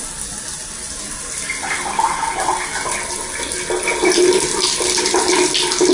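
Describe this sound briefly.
Shower water running from a wall-mounted mixer valve with a faulty mixing cartridge, splashing onto a hand held in the spray.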